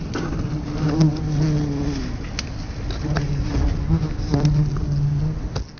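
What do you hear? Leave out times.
Wild honeybees buzzing close around the climber as their nest is smoked.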